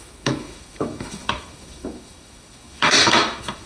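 Light knocks of potter's tools and objects being handled on a work table, about every half second, then a louder clatter about three seconds in.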